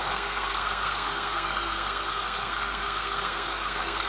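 Strips of khvorost dough deep-frying in well-heated vegetable oil in a pot: a steady bubbling sizzle.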